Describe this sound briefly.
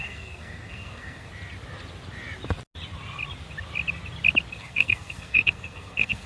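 Female quail calling.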